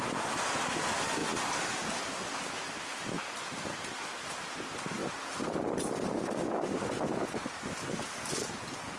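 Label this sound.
street ambience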